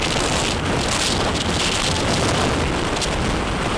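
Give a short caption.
Loud wind rushing over the microphone from a moving car, a steady rush with a low rumble under it.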